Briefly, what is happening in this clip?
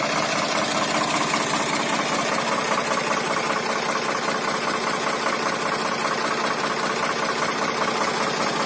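Swaraj 855 tractor's three-cylinder diesel engine running steadily at idle after engine repairs.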